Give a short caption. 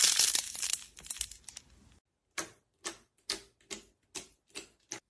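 Hands squishing, pressing and pulling slime, making quick repeated sticky pops, crackles and squelches.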